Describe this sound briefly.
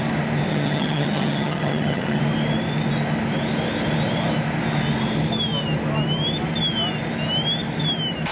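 Fireground ambience: fire apparatus engines running with a steady low hum, short high gliding tones above it, and voices in the background.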